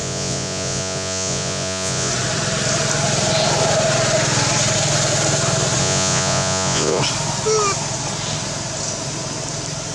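A motor vehicle's engine running in the background, growing louder through the middle and fading again, with two short squeaks about six and a half and seven and a half seconds in.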